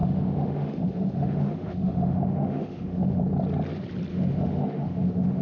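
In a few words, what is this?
boat engine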